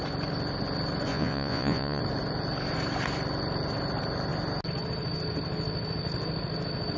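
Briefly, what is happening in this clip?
Engine of a small wooden river longboat running steadily as it crosses the water, a constant low drone, with a steady high whine above it and a few faint clicks.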